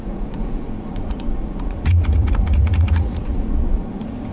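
Typing on a computer keyboard: irregular key clicks, with a cluster of low dull thuds a little past the middle.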